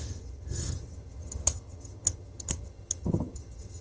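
A small carabiner and screwdriver being handled, with four or five sharp little metal clicks about half a second apart.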